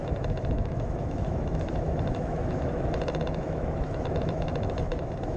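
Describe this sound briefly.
Wind rushing over the microphone of a camera on a moving bicycle, mixed with tyre rumble on the asphalt bike path: a steady, loud noise with no break.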